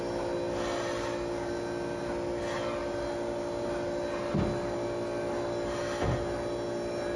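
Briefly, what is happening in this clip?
Haas VF-6/40 CNC vertical machining center running under power, a steady machine whine with two held tones over a hum, while its table traverses. A few short sharp knocks stand out now and then.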